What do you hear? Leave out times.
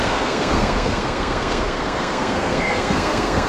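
Steady wash of ocean surf on the beach, with the chatter of a crowd of beachgoers and wind buffeting the microphone.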